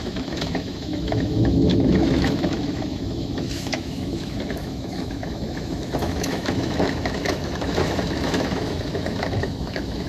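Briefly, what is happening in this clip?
Heavy thunderstorm rain pouring down steadily.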